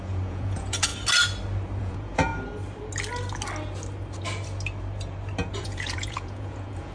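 Hot herbal chicken soup being ladled and poured into a bowl: liquid dripping and splashing, with a few light clinks of utensils against dishes, the loudest about a second in.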